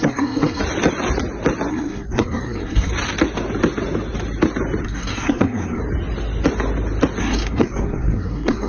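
Fireworks going off: a string of sharp bangs at irregular intervals, about one to two a second.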